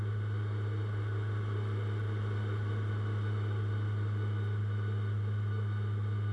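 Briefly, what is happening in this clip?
Ferrari 488 GT3's twin-turbo V8 running at a steady, low engine speed, heard from inside the cockpit.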